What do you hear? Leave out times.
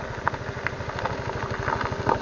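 Motorcycle engine idling steadily with an even low pulse, with a few light clicks over it.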